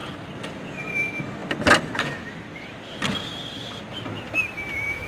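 Clicks and clunks of a Volkswagen Beetle's door handle and lock being worked, with two sharp knocks about one and a half and three seconds in. Short high squeaky tones sound between them.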